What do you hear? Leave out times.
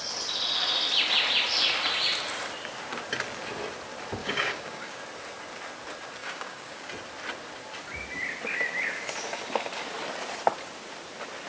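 Forest ambience with a steady faint hiss and scattered light clicks and taps.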